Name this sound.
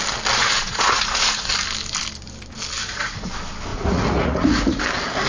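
plastic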